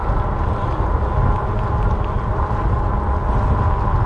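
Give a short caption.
Riding noise from a RadRover 5 fat-tire electric bike: a heavy, steady low rumble of wind on the microphone, with a faint steady whine and hum over it.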